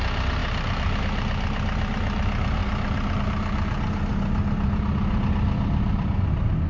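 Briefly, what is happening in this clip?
Isuzu NQR truck's diesel engine idling steadily, with an even hum under a broad steady hiss.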